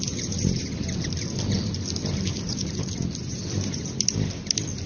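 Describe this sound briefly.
A crowd of hummingbirds at feeders: dense, high-pitched chipping and twittering with many short ticks, over the low whir of their wings.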